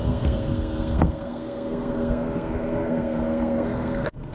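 Boat motor running steadily at an even pitch, with a single knock about a second in; the sound cuts off suddenly near the end.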